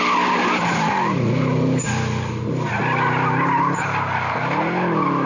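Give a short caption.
Subaru Impreza GT's turbocharged flat-four engine revved hard, its pitch rising and falling again and again as the car slides on loose gravel, with tyres scrabbling and skidding.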